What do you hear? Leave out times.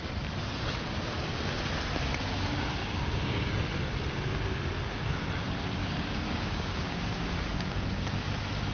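Steady outdoor rain ambience: a soft wash of light rain on wet pavement, mixed with a low rumble of wind on the microphone and distant road traffic.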